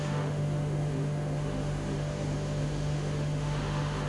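A steady low hum, with faint strokes of a marker drawing on a whiteboard shortly after the start and again near the end.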